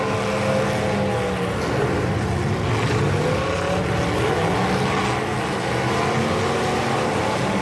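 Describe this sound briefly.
Engines of several full-size demolition derby cars revving up and dropping back over and over, overlapping one another as the cars ram each other.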